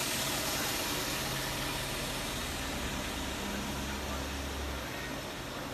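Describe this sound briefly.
Idling engines of parked police buses.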